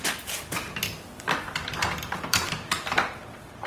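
Red steel floor jack and wooden caster-wheeled engine cradle being maneuvered into place together on a concrete floor: a run of irregular metallic clicks, knocks and rattles.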